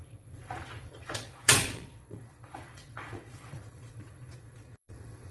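A single sharp bang with a short ringing tail about one and a half seconds in, among softer knocks and handling noises.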